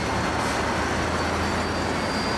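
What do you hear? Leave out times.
Heavy diesel construction machinery running steadily, with a deep engine hum and a thin high whine at times.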